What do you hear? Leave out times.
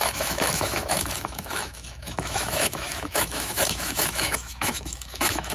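Paper bag being handled and crinkled: irregular bursts of rustling and crackling with a few sharp clicks.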